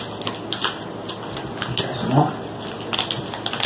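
Foil-wrapped chocolate wafer bars being handled and unwrapped: faint scattered crinkles and clicks, then a quick run of louder crinkling and crackling near the end as a foil wrapper is peeled open.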